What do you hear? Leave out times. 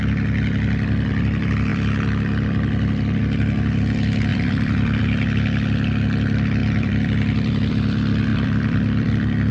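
P-51 Mustang's Merlin V-12 engine idling at low power as the fighter taxis: a deep, even drone that holds steady without any revving.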